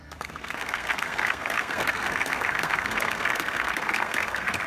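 Audience in a large arena applauding, the clapping building up over the first second and then holding steady.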